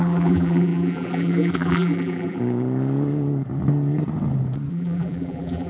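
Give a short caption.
Mitsubishi Lancer Evolution rally car's turbocharged four-cylinder engine revving hard on a gravel stage, its pitch climbing and dropping again and again through gear changes, braking and acceleration. Gravel scrapes under the tyres.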